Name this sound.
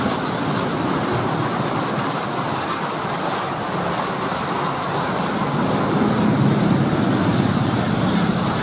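freight train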